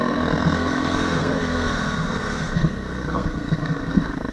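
Dirt bike engine running under way on a rough dirt trail, its pitch rising and falling with the throttle, with a couple of sharp knocks as the bike goes over bumps.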